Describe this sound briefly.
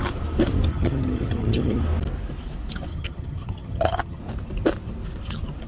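Crackling and crunching of crispy roast pork skin: a scatter of sharp, separate cracks over a low steady rumble.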